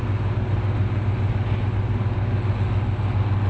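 Combine harvester running steadily as it cuts wheat: a steady low engine hum with an even rushing noise over it.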